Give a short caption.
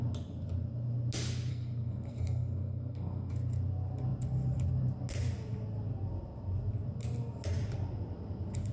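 A Lishi VA2T pick working the wafers of a Citroën, Renault or Peugeot lock cylinder: irregular small metallic clicks and ticks, with a few sharper clicks, over a low steady hum.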